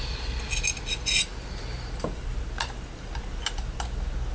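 A handful of small, sharp plastic clicks and taps as a Panasonic DMC-TS30 compact camera's body and small parts are handled and pried apart by hand, over a faint steady low hum.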